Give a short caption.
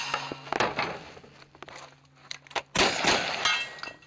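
Strings of rapid gunshots, each hit answered by steel targets clanging and ringing. Revolver shots come first.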